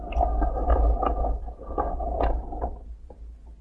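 Plastic display turntable turned by hand, rotating with a rough rumbling whir and a few clicks for about three seconds, then stopping. A few faint clicks follow near the end.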